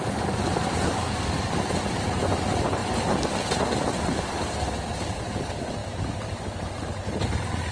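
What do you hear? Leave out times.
Yamaha XG250's single-cylinder engine running steadily while the motorcycle is ridden, with wind buffeting the microphone.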